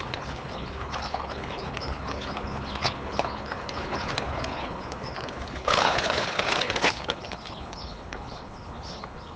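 Shiitake grain spawn tipped from a plastic bag onto the top of a hardwood log: a rush of falling grain and bag rustle lasting about a second, a little past the middle, with small clicks of grain before it. Small birds chirp faintly near the end.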